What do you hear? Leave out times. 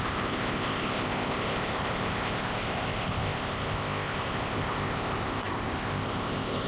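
Steady rush of flowing creek water near a waterfall.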